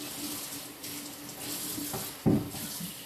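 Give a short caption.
Kitchen tap running into a stainless-steel sink while something is rinsed by hand under it. Three sudden dull knocks sound against the sink.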